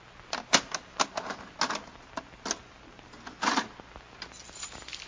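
A run of about ten sharp, irregularly spaced clicks and taps, with a brief high hiss near the end.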